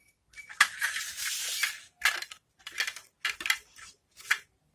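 Plastic parts of a solar light being handled and fitted together by hand. There is a scraping rustle about half a second in, then a string of light clicks and taps.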